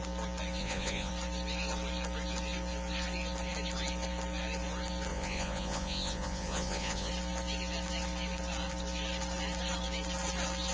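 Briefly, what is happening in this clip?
Steady electrical mains hum and buzz, a stack of unchanging tones over constant hiss, with no speech.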